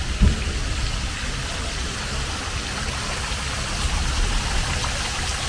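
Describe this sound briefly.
Park fountain jets spraying water that falls back into the basin, a steady splashing hiss.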